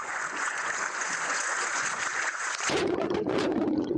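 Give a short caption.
Water churning around a tiger shark feeding at the surface, heard from a camera at the waterline. First comes a muffled underwater rumble.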